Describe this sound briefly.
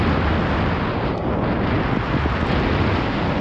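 Wind rushing over a helmet-mounted camera's microphone while a mountain bike rolls fast down a loose gravel and dirt trail, mixed with tyre noise over the stones.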